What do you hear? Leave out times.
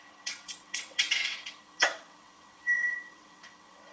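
PIKO ICE 4 H0-scale model train's sound decoder playing through its small loudspeaker: a run of short clicks and hissing puffs.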